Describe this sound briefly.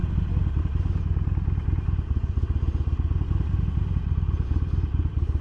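Harley-Davidson Forty-Eight's air-cooled V-twin running under way.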